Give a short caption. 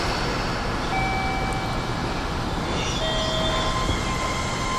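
Electric train pulling out of the station under power, with its rumble and a series of steady electrical whines from the traction motors that change pitch as it gets going.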